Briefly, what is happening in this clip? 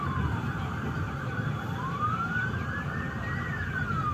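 Police escort siren wailing.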